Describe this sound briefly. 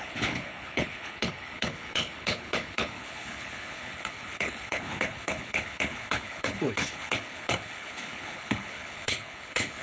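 Heavy kitchen knife chopping boiled duck neck on a round wooden chopping block: runs of quick, sharp knocks separated by brief pauses.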